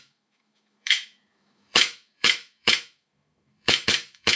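SIG Sauer ProForce P320 M18 gas blowback airsoft pistol dry-fired without BBs: about nine sharp shots, each the gas charge cycling the slide. They come at an irregular pace, the first few spaced out and the last four in a quick burst near the end.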